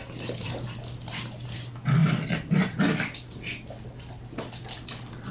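Yorkshire terrier puppies at play: a dog gives three short gruff play-barks about two seconds in, with light clicks that fit claws on the wood floor, over a steady low hum.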